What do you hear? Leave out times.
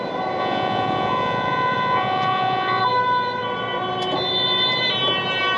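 Two-tone sirens of emergency vehicles, a fire engine among them, stepping back and forth between a high and a low note. More than one siren sounds out of step with another, over the steady road noise of a truck driving on the motorway.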